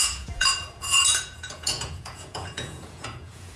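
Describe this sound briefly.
Steel wrench clinking against a nut, washer and bolt while a roof-rack bolt is tightened from underneath.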